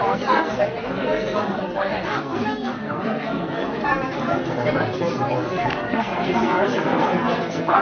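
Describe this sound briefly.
Crowd chatter: many people talking at once in a room, overlapping voices with no single speaker standing out.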